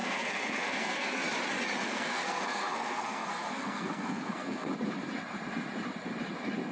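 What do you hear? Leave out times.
Electric-hauled express train passing through a station at speed.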